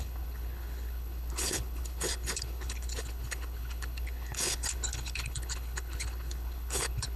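Metal fork and spoon clicking and scraping against a ceramic plate and clam shells while twirling spaghettini, with three louder short noisy sounds spaced a couple of seconds apart.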